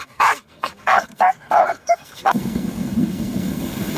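A harnessed husky sled dog barking, about seven short, loud barks in quick succession. Then, from about 2.3 s in, the steady rushing noise of a dog sled moving over a snowy trail, with wind on the microphone.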